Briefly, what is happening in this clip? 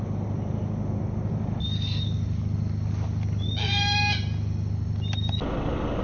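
Red-tailed black cockatoos calling.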